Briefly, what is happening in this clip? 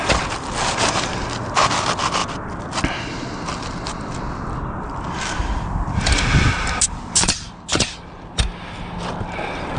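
Asphalt shingles being slid and pressed into place on a roof, with scraping, shuffling and light knocks.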